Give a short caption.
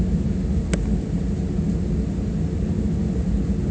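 Steady low rumble of an Airbus A320's jet engines at low power as the airliner taxis, heard from inside the passenger cabin, with a few faint clicks.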